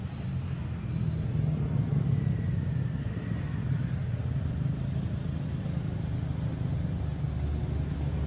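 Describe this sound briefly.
Outdoor ambience: a steady low rumble.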